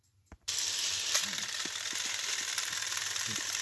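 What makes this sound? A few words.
toy train motor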